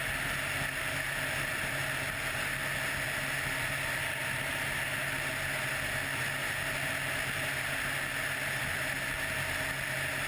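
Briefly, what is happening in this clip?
Helicopter in steady cruising flight: the engine and rotor make a constant, loud drone that does not change.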